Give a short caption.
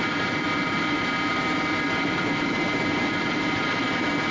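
Helicopter in cruising flight, heard from inside the cabin: a loud, steady drone of rotor and engine with a constant high whine on top.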